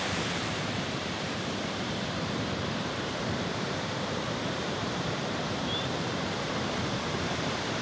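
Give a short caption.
Surf breaking on the beach.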